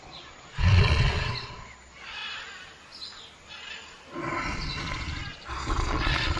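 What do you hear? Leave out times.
Brown bears growling and roaring at each other as they wrestle, in rough bouts with short lulls.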